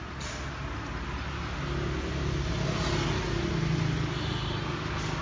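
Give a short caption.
A vehicle engine running.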